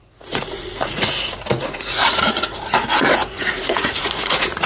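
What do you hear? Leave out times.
Packaging being handled by hand: a plastic bag, paper and a cardboard box crinkling and rustling in uneven spells. It stops briefly a few times.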